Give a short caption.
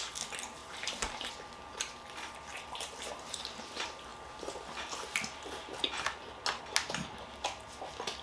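Crab legs and lobster tails being eaten: irregular clicks and cracks of shells snapped and picked apart, mixed with chewing, a few cracks sharper and louder than the rest.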